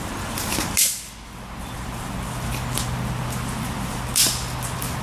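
A few sharp, isolated cracks, the loudest about a second in and another near the end, over a faint steady low hum.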